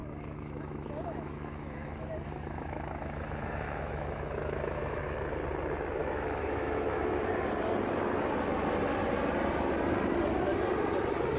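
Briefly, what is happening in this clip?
AgustaWestland AW109 twin-turbine air-ambulance helicopter approaching to land, its rotor and engine noise growing steadily louder as it comes closer.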